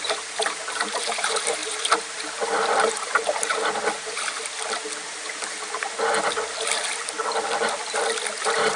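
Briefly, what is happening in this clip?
Water lapping and splashing against the hull of a small sailboat moving slowly through calm water, with scattered small clicks and ticks.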